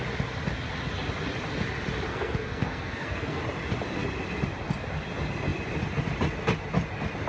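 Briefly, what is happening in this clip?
Passenger train coaches rolling past at speed: a steady rumble, with the wheels clattering over the rails.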